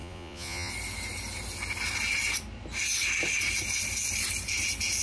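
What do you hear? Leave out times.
Aerosol carburetor and choke cleaner spraying through its extension straw into a Stihl MS 290 chainsaw's carburetor, cleaning it out as a cure for hard starting. The hiss comes in four bursts with short breaks.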